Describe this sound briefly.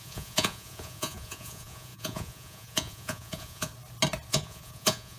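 Spice masala with onion and ginger frying in a stainless steel pot while being stirred, cooking down into a paste.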